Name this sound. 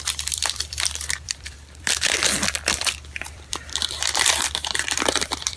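card pack wrapper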